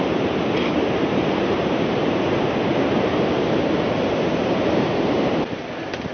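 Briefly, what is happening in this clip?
Rain-swollen river water rushing and gushing down a rocky gorge beneath the bridge.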